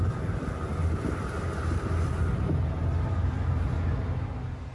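Wind buffeting the microphone on the open deck of a car ferry under way, over the steady low rumble of the ferry's engine. It drops away near the end.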